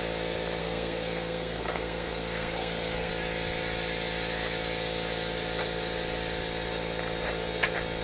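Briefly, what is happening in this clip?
An air compressor starts abruptly and runs steadily with a hum and a hiss, with a couple of short knocks along the way.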